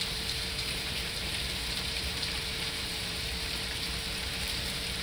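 Food sizzling in a hot pan on the stove: a steady hiss with faint scattered crackles.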